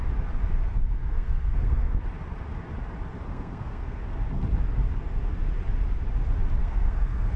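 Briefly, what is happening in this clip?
A car driving along a road, its road noise mixed with wind buffeting the microphone.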